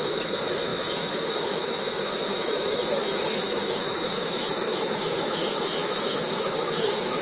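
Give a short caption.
A steady, unbroken high-pitched chorus of insects shrilling without pause.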